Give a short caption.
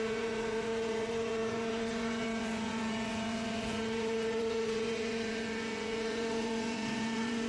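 Cardboard baler's electric motor and hydraulic pump running with a steady, loud hum.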